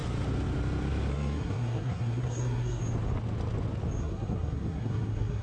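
Motorcycle engine running steadily while riding, over a constant rush of wind and road noise.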